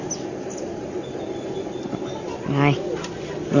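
A steady low background hum with a few short, high bird chirps in the first second. A brief voice sound comes just before the end.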